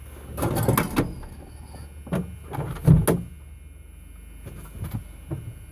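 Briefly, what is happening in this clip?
Knocks and clatters of tools and supplies being moved about while rummaging on a work van's shelving.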